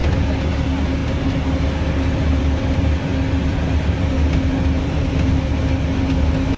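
Disneyland Mark VII monorail running, heard from inside the cabin: a steady low rumble with a constant hum. It cuts off suddenly near the end.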